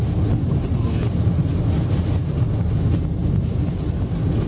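Steady low rumble inside a car driving on a rain-soaked highway: tyre and road noise on the wet road, with rain on the car.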